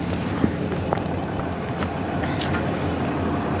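Ram pickup truck's engine idling steadily, with a couple of small clicks in the first second or so.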